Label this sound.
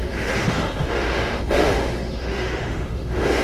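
breathing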